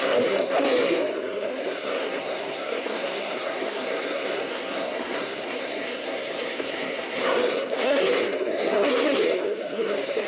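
Pontiac 461 cubic-inch stroker V8, tuned down with a milder camshaft, running at a steady idle. It is revved briefly just at the start and twice more near the end.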